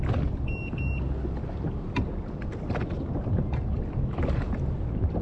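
Wind buffeting the microphone and small waves slapping against the hull of a drifting jet ski, with scattered light knocks. Two short high beeps sound about half a second in.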